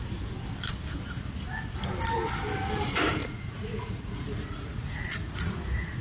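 Bypass pruning shears snipping through soft tomato stems and leaf stalks: four quiet, sharp snips a second or so apart, the longest about three seconds in.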